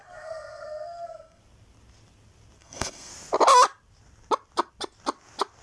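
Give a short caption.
Naked-neck hen cackling.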